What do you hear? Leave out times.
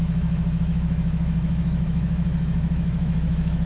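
Diesel engine of a Mercedes-Benz Actros semi-truck running steadily at low revs while the rig creeps through a tight turn, a deep even hum with no revving.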